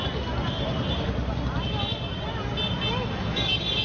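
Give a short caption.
Busy street noise: voices of passers-by over a steady rumble of motor traffic.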